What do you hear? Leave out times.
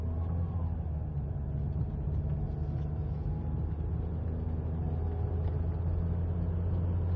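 Car engine and road noise heard from inside the cabin while driving: a steady low drone.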